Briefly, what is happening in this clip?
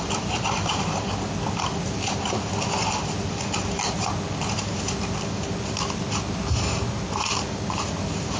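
Paper being folded and handled, with scattered crinkles and light taps as creases are pressed down, over a steady low background hum.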